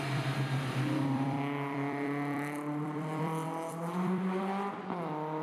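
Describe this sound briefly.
Rally cars passing one after another at full throttle: a Subaru Impreza, a BMW 3 Series coupe and a Toyota GR Yaris. Each engine revs up and drops back repeatedly through gear changes.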